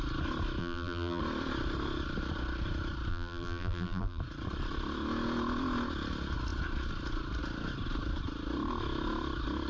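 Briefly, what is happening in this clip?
Dirt bike engine running under load on a rocky trail climb, its revs rising and falling with the throttle.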